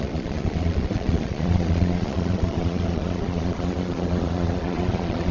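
Boat motor running steadily while the boat is underway, a constant hum over a low rumble, with water and wind rushing past.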